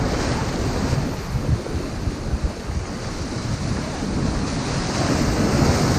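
Ocean surf breaking and washing over rocks along the shore, a steady roar that builds louder over the second half, with wind buffeting the microphone.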